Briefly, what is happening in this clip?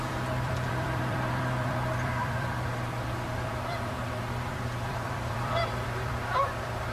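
Geese honking.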